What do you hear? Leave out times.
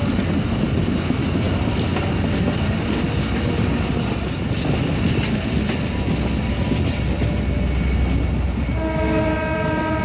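Passenger train running on the rails, heard from on board: a steady rolling noise with wheel clatter.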